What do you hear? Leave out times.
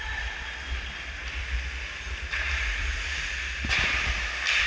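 Ice hockey skates carving and scraping on rink ice.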